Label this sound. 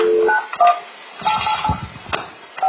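telephone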